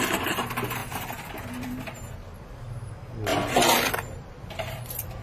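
Coin pusher arcade machine running: a steady motor hum under coins clinking and sliding, with a short, louder burst of noise about three and a half seconds in.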